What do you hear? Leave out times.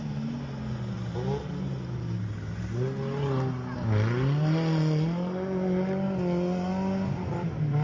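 An off-road pickup truck's engine revving hard as it drives over dirt mounds, its pitch rising and falling with the throttle.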